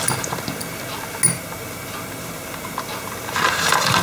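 Small handling clicks and one sharper click about one and a half seconds in. Near the end come the clinks and rattle of metal tweezers and screwdrivers being picked up from a silicone work mat.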